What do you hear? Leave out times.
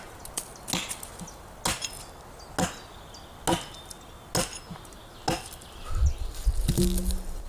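Wood being chopped by hand with a bladed tool.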